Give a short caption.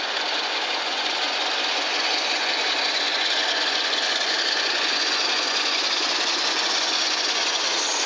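British Rail Class 47 diesel locomotives running under power as they haul passenger trains past, the engine noise mixed with the rumble of the coaches on the rails.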